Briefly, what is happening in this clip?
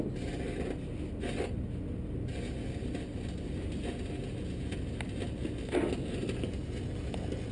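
Welding work on a steel crane boom.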